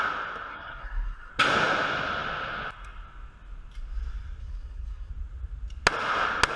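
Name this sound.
pistol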